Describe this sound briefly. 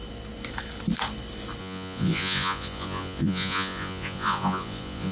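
Spatula folding meringue into Earl Grey chiffon cake batter in a glass bowl: soft wet squishing with scattered light taps and scrapes against the glass.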